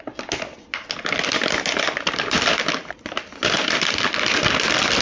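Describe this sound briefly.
Thin plastic carry bag of a Costco rotisserie chicken crinkling and rustling as hands open it and pull the chicken out. It comes in irregular bursts with short pauses between them.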